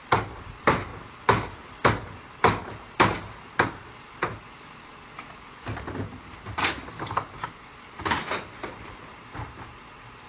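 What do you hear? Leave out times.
Hard objects knocking and clacking.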